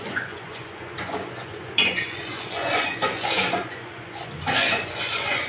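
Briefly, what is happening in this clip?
Steel spoon scraping and clinking against a stainless-steel kadai in irregular strokes, stirring finger-millet (ragi) batter so it does not form lumps.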